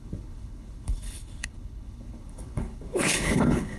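Domestic cat giving a short, noisy call in two pulses about three seconds in, after a few faint clicks.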